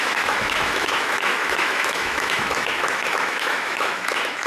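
Audience applause: steady clapping with a few louder single claps standing out.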